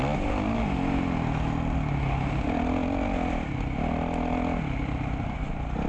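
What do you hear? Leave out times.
Motocross dirt bike engine running hard, its pitch repeatedly rising and falling with the throttle and gear changes.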